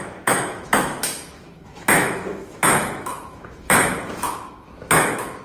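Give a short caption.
Table tennis ball clicking off the paddles and the table during a rally.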